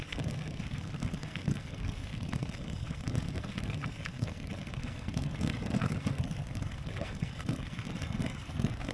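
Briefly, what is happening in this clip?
Wind buffeting the microphone of a handlebar-mounted camera on a bicycle riding over a bumpy dirt track, a steady low rumble full of small jolts and rattles from the camera shaking.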